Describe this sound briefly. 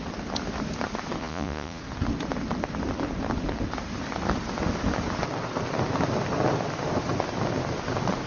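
Thunderstorm: steady rain pattering throughout, with low rolling thunder rumbling underneath.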